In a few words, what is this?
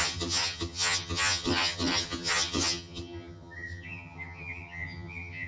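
spray bottle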